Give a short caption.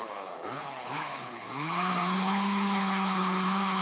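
Chainsaw carving wood, its engine revving up and down over and over.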